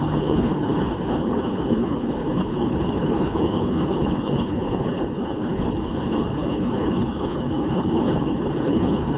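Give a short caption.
Jet airliner's engines running steadily, heard from inside the passenger cabin while the plane taxis: an even low hum with a faint high whine.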